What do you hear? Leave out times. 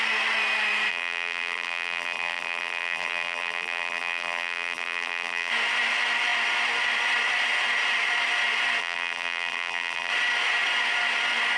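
Electric blender running continuously as it purées watermelon chunks into juice.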